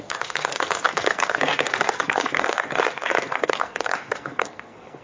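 Audience applauding, with individual hand claps standing out, dying away about four and a half seconds in.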